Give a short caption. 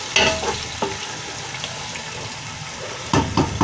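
Sliced onions sizzling in hot oil in a nonstick pot.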